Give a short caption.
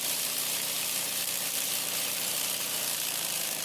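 Electric embroidery sewing machine running steadily, its needle stitching a design into sheer fabric.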